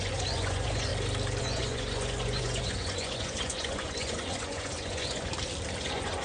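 Water trickling and splashing steadily in a small rock bathing basin, with short high bird chirps repeating every half second or so. A low hum underneath stops about three seconds in.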